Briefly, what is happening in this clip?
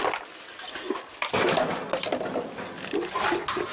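A stiff wooden door being forced open with effort: its metal latch clanking and the boards rattling and knocking in a string of sharp hits and scrapes.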